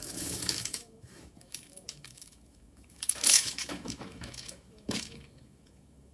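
Costume jewelry being handled on a tabletop while a necklace is untangled: plastic beads and metal chain clicking and rustling in a few short spells, loudest around the middle.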